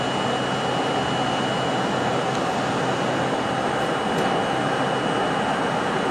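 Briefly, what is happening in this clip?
R32 subway car running at steady speed through a tunnel: steady rail and wheel noise with the traction motors' howl and a thin high whine, and no letting up.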